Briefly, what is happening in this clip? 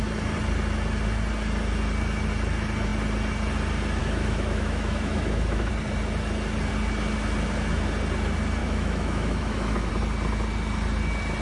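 Eurocopter EC135 twin-turbine helicopter heard from inside the cabin during landing: steady rotor and engine noise with a constant high whine.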